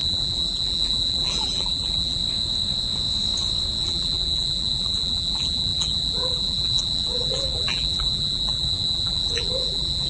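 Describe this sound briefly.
Steady high-pitched trilling of insects.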